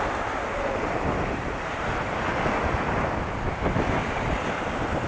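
Small sea waves breaking and washing up a pebble beach in a steady surf, with wind buffeting the microphone.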